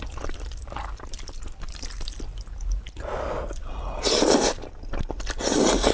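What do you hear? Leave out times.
Close-miked eating sounds.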